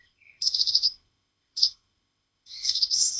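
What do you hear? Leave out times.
Male purple-throated sunbird (kolibri ninja) singing a long run of short, high-pitched, rapid chattering phrases with brief gaps between them, including two high buzzing trills.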